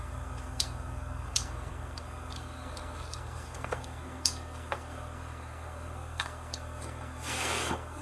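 Small plastic viewfinder parts clicking and tapping as they are handled and fitted together: a handful of light, separate clicks, then a brief scraping rustle about seven and a half seconds in.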